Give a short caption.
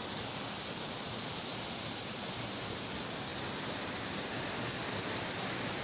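Water of Chulia Falls on the Chambal River cascading down through narrow rock channels.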